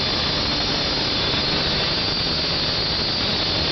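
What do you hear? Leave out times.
Stihl two-stroke cut-off saw held at full throttle, its diamond blade grinding through gravel aggregate on tar and 3/4-inch plywood roof decking. A loud, steady, high-pitched whine and grind.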